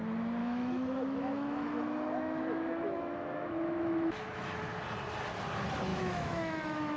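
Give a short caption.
A turbocharged VW Golf VR6 (six-cylinder) and a Honda Fireblade 900 four-cylinder sport bike racing at full throttle.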